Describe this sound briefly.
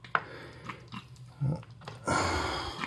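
Calico kitten eating from a dish: faint chewing and small clicking sounds.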